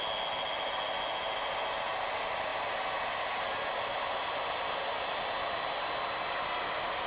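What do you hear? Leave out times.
Wood router running steadily at high speed as the spindle of a CNC lathe, its bit milling a slot into a wooden workpiece: a continuous high whine over a dense rushing noise.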